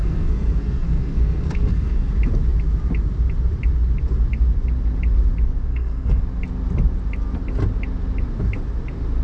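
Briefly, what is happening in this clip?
Steady low rumble of a car's engine and tyres on a rain-wet road, heard inside the cabin.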